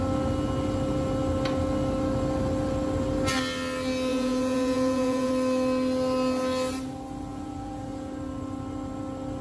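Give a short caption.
Planer-thicknesser running with a steady motor hum and whine.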